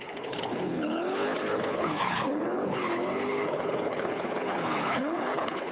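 Car engine revving hard with squealing tyres, as in a burnout. The engine's pitch swings up and down several times over a steady rush of tyre noise.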